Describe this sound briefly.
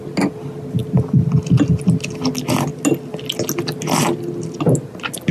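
Close, faint sounds of a person chewing a chewy mouthful of beef and rice, with scattered sharp clicks.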